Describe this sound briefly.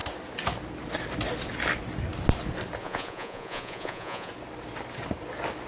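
Two Jack Russell terrier puppies chewing and tugging at a canvas shoe, making scattered soft gnawing, rustling and scraping sounds.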